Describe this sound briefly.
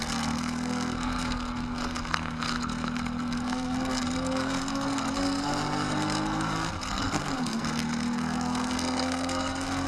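BMW E36 328i's 2.8-litre straight-six heard from inside the cabin, accelerating hard.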